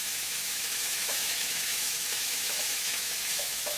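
Vegetables sizzling hard in a hot wok on a high flame, the hiss lively just after a splash of vinegar. A wooden spatula stirs them, with a few light knocks against the pan.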